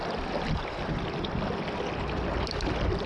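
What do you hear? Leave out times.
River water rushing over a rocky riffle, with uneven gusts of wind rumbling on the microphone.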